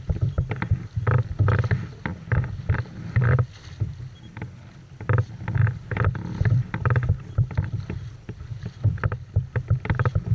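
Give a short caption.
Kayak moving through choppy sea: water slapping and splashing against the hull in irregular, rapid knocks, over a steady low wind rumble on the microphone.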